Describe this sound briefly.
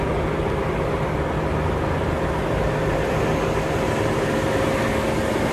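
Steady vehicle noise of a car running.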